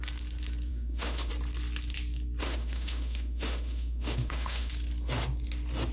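Dense snow fizz slime being squeezed and stretched by hand, giving soft irregular crinkling and crackling with small tearing sounds as the slime rips a little.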